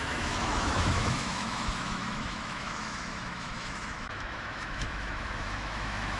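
Road traffic on wet tarmac: a steady hiss of tyres, swelling as a vehicle passes about a second in and again near the end.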